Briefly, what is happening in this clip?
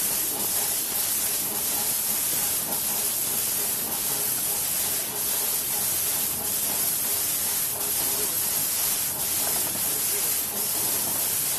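2-ft gauge Crown steam locomotive under way: a steady, loud hiss of steam with a faint regular beat.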